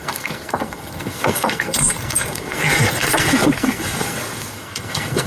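A flurry of small clicks, clinks and knocks from hard objects being handled, thickest in the middle, with a few more near the end.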